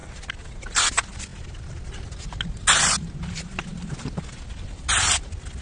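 Three short hisses from an aerosol can of brake cleaner sprayed onto a throttle body, about two seconds apart, with faint handling clicks between.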